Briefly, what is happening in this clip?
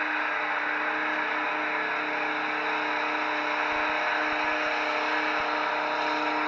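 Big Bud 400/30 tractor's diesel engine running steadily while pulling a train of scrapers, its drone holding an even pitch throughout.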